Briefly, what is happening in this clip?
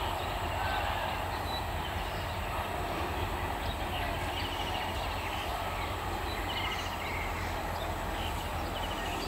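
Birds chirping and trilling over a faint, steady low rumble.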